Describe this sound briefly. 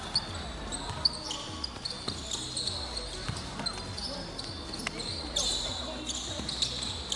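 Live basketball game play: a ball bouncing on a hard court with scattered sharp thuds, and many brief high-pitched squeaks of sneakers on the court surface.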